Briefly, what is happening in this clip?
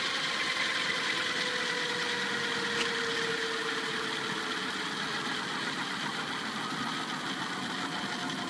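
Electric T-Rex 700E RC helicopter winding down on the ground.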